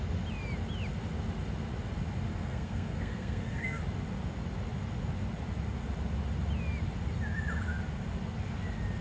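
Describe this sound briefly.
Steady low rumble of city traffic.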